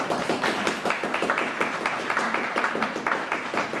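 Audience applauding: a crowd clapping steadily, many claps overlapping, which tails off near the end.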